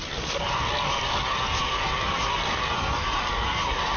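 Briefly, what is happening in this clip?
Mountain bike rolling downhill over a dirt forest trail.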